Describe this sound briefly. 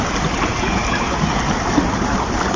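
Shallow rocky stream running steadily, a continuous rush of flowing water.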